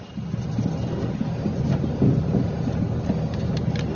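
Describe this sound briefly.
Light clicks and clinks of a nut and cable terminal being worked by hand onto a starter solenoid's stud.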